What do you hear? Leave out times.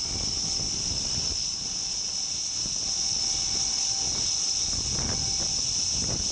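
Tornado GR4's RB199 jet engines running on the ground with a steady whine.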